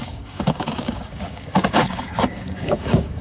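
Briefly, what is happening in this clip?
Scissors slicing through packing tape on a cardboard box, with irregular scrapes and a few sharp knocks as the box is handled.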